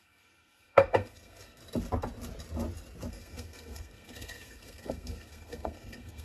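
One sharp knock, then irregular knocks and scraping of a spatula worked through thick chocolate paste in a bowl.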